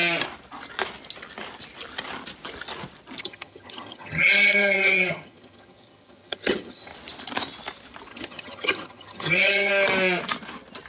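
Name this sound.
sheep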